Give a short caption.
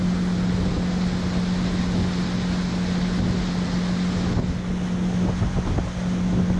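Pontoon boat's motor running steadily under way, a constant drone, with wind buffeting the microphone and water rushing past the hull.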